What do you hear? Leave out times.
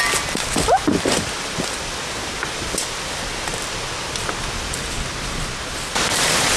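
A shovel and rocks scraping and knocking in dry, rocky soil.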